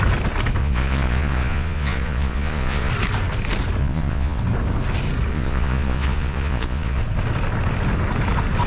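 Steady low wind rumble buffeting the microphone while riding a mountain bike, with scattered clicks and rattles from the bike over rough ground.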